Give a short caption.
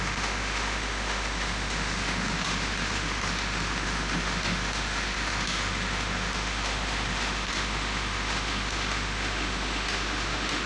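An OO-gauge model train runs on the layout track: a steady hiss with a few sharp clicks from the wheels and motor.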